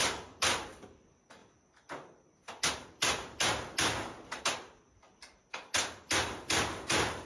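Hammer driving nails through corrugated metal roofing sheets: sharp, ringing blows in quick runs of three to five strikes, about fifteen in all, with short pauses between the runs.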